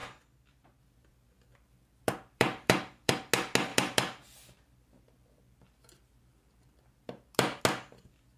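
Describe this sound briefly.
Sharp metal-on-metal taps and clicks in six short runs of quick strikes with pauses between. The strikes come from a screwdriver and locking pliers working the keyboard rivets out of a 2015 MacBook Pro's aluminium top case.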